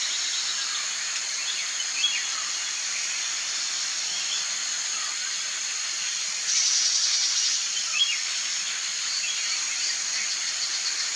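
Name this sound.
insects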